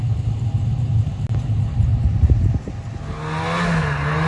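Snowmobile engine running, first as a low rumble with a few knocks, then revving up about three seconds in, its pitch rising and falling.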